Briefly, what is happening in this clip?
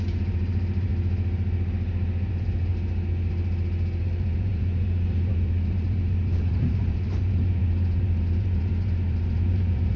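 The diesel engines of a Stadler GTW-D diesel multiple unit running hard under power, heard from a seat right next to the engine module.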